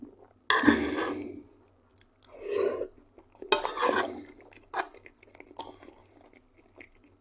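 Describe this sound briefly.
Close-up chewing of fried potatoes and black bread: wet mouth sounds in irregular bursts, with short quieter gaps between mouthfuls.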